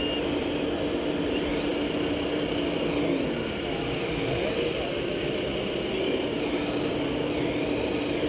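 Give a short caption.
Hydraulic pump of a scale RC Liebherr 960 excavator whining steadily as the boom and bucket move, its pitch wavering as the load changes.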